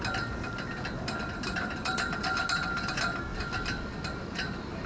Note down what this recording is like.
Hungary, Balaton Lake, port, wind